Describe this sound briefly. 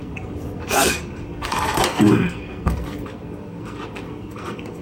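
Plastic spoon scooping baked beans in a foam cup, with a few clicks and rustles.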